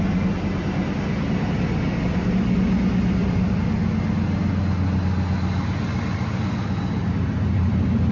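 Supercharged 5.4-litre V8 of a 2004 Ford F-150 SVT Lightning idling steadily. It comes in abruptly a fraction of half a second in and grows a little louder near the end.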